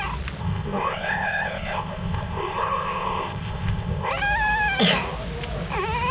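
A litter of young puppies whimpering: about five thin cries, each rising and falling in pitch, roughly one every second and a half. A single sharp click about five seconds in is the loudest sound.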